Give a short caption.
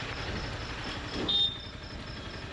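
Honda CBR250R's single-cylinder engine running on the move in traffic.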